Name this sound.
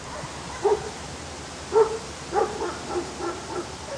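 dog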